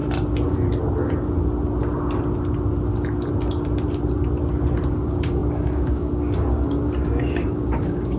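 Knife cutting the beak out of a raw squid: quiet handling with scattered small clicks, over a steady low hum.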